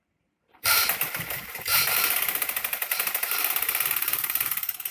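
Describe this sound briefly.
Sewing machine stitching fabric.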